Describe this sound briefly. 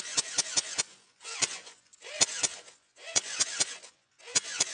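Airsoft gun fired at close range in rapid bursts, each a fast string of sharp cracks.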